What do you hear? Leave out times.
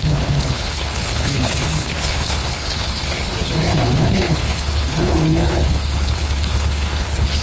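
Buffalo meat sizzling steadily on a hot stone grill plate.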